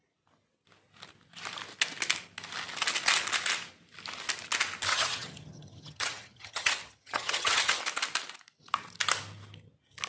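Dozens of individually wrapped Boomer jelly candies crinkling and rustling in their plastic wrappers as they are tipped out of a bowl into a pile. The crinkling comes in several surges, starting about half a second in and dying away near the end.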